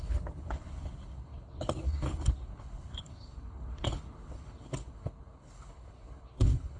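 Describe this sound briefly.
Hand tamper pounding dirt to level it.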